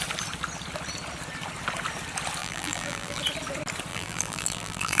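Small, scattered splashes and trickling in shallow muddy pond water, as stranded fish flap and thrash and hands work through the mud.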